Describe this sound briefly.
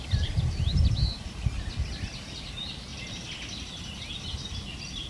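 Several birds singing in a morning chorus of chirps and trills.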